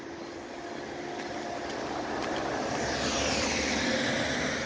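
A road vehicle approaching and passing, its engine and tyre noise growing steadily louder to a peak about four seconds in.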